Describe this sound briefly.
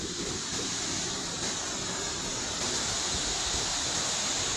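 Waterfall pouring onto rocks into a churning pool, heard up close as a loud, steady rush of water.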